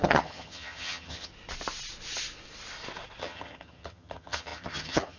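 Paper rustling and crinkling as the pages of a large printed instruction booklet are handled and turned, with a few sharp clicks and a brief rushing swish near the middle.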